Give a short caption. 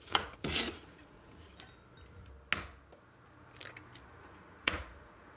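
Chef's knife striking a plastic cutting board: a few slow cuts through butter.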